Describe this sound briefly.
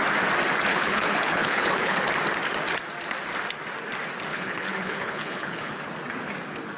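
Large crowd applauding.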